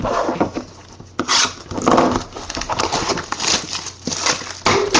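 Trading card box and its wrapping being torn open and handled by hand: irregular tearing, crinkling and rustling, with a sharp click near the end.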